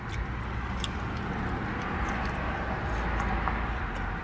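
Steady low rumble and hum inside a parked car, like a running engine and ventilation, with a few faint clicks of fingers handling the sandwich filling.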